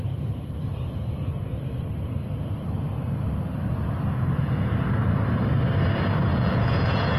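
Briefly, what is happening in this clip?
Boeing 777-300ER's twin GE90 turbofan engines on landing.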